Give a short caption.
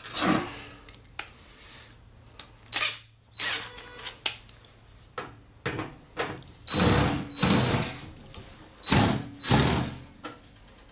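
Irregular knocks and clatter of tools and parts being handled against an opened microwave oven's sheet-metal casing, a few of the knocks ringing briefly.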